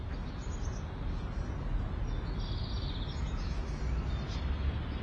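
Outdoor ambience: a steady rushing haze with a few faint, short bird chirps. It fades in at the start.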